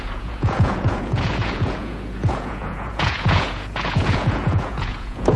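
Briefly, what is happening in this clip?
Gunfire from a street battle: many shots at irregular, overlapping intervals, with a few louder reports standing out.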